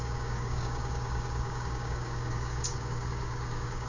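Steady low hum of background noise in the recording, with one brief faint high tick about three seconds in.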